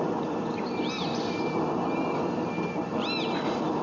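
A few faint bird chirps, short arched notes, about a second in and again just after three seconds, over a steady low background rumble.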